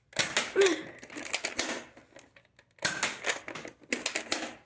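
Three bursts of rapid plastic clicking and rattling from a Nerf blaster being handled. The longest burst is near the start.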